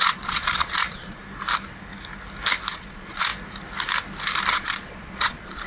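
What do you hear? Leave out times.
Original-mechanism 30th Anniversary Rubik's Cube being turned by hand, its plastic layers clicking and clacking in quick bursts of turns broken by short pauses. The cube is stiff, lubed with a little silicone but turning like an unlubed budget cube.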